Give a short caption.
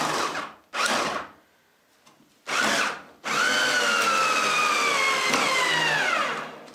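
Cordless drill/driver driving wood screws into the boards in a series of bursts of motor whine, the pitch sagging as each screw bites into the wood.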